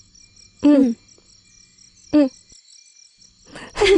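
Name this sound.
owl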